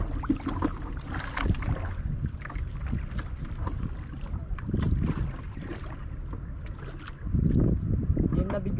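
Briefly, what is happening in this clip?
Small wooden outrigger canoe afloat on the sea: water slapping and splashing against the hull in irregular knocks, with wind buffeting the microphone.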